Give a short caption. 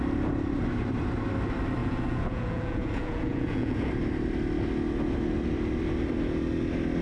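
2022 Yamaha TW200's air-cooled single-cylinder four-stroke engine running under way, its pitch rising and falling several times as the bike speeds up and slows.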